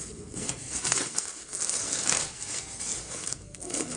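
Plastic cling film crinkling as it is handled and smoothed over a tray, a stream of irregular light crackles.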